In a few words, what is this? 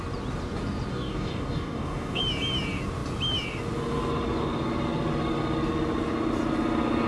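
diesel locomotive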